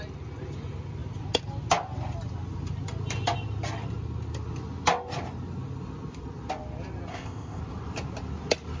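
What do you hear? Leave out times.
Irregular sharp clinks and scrapes of a steel spoon against steel pots and bowls as chickpea curry is ladled out, over a steady rumble of street traffic and nearby voices.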